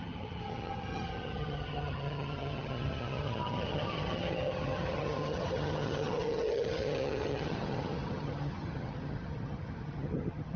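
Suburban electric train pulling into the platform and braking: its traction motors whine in several tones that fall steadily in pitch, the whine stopping as it comes to a halt about seven and a half seconds in, over a low rumble. A couple of short low thuds follow near the end.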